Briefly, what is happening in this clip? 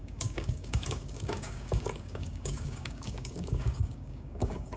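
Spatula working thick choux pastry dough by hand in a bowl: irregular light taps and clicks against the bowl.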